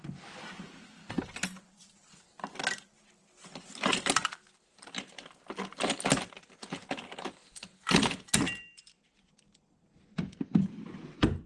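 A wooden drawer pulled open and metal air tools clattering against each other as they are rummaged through: irregular clanks and knocks, the loudest about seven and a half and eleven seconds in.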